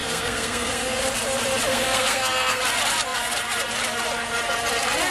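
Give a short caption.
Several small electric radio-controlled racing boats running at speed, their motors giving overlapping steady whines at different pitches that shift a little as the boats pass and turn.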